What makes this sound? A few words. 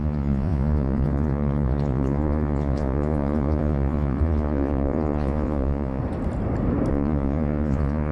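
jet airliner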